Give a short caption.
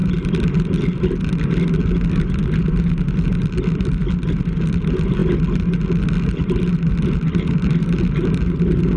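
Steady rush and rumble of wind on a bike-mounted GoPro's microphone at riding speed on a road bike, mixed with tyre noise on the tarmac.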